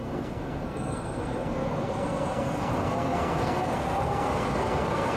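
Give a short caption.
San Diego Trolley light-rail train (Siemens SD-100 cars) pulling out and accelerating.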